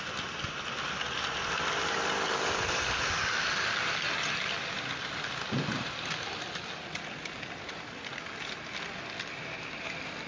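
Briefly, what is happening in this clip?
00 gauge model steam locomotive and goods wagons running past on sectional track.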